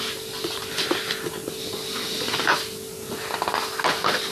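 Thin paper game maps being handled and unfolded by hand: soft rustling with a few sharp paper crinkles, the loudest about four seconds in, over a faint steady hum.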